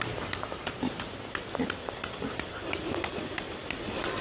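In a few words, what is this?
pig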